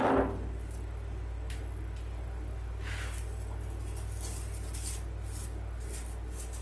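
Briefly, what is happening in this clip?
Artificial pine branches being handled and tucked into a candle ring: faint rustles and light clicks over a steady low hum.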